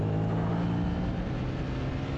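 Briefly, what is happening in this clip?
Sodikart RX250 rental kart engine heard onboard at racing speed, its pitch dropping when the driver lifts for corners and climbing again on the straights several times. A steady rush of wind and road noise runs underneath.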